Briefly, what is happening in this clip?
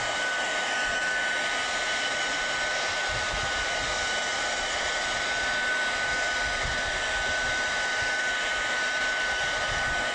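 Handheld hair dryer running steadily, blowing hot air onto self-adhesive vinyl film to warm and soften it for shaping. A steady whine sits over the rush of air.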